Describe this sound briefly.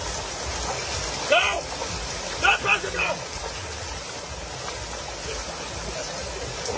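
River water rushing steadily over a small waterfall, with a deep rumble underneath and bodies moving in the shallows.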